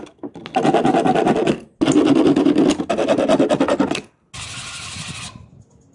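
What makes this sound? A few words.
power tool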